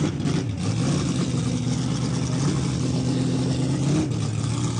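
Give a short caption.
A first-generation Camaro drag car's engine runs steadily at the starting line.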